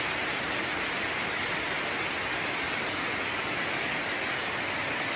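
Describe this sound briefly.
Fast-flowing muddy floodwater rushing, a loud, steady, unbroken rush of water.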